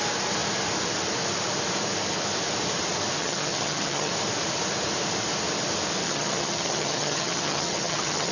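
Water pouring over a weir's spillway and churning in the pool below, a steady rushing sound.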